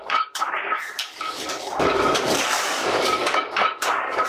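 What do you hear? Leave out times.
Sheet steel clattering and clanking against the steel tooling of a mechanical press brake as a washing machine body panel is positioned and bent.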